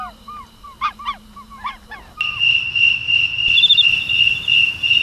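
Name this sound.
jackal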